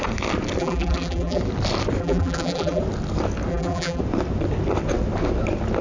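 A mouthful of fresh green lettuce leaf being bitten and chewed, with many short, crisp crunches at an irregular pace.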